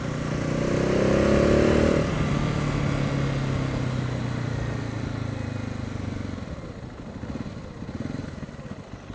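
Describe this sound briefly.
Husqvarna TR 650 Strada's single-cylinder engine under way, with wind rushing past.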